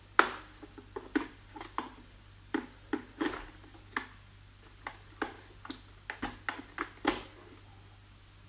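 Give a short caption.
Scattered light plastic clicks, knocks and rattles as the brush roll and its plastic cover are handled on the underside of a Vorwerk Kobold VR200 robot vacuum.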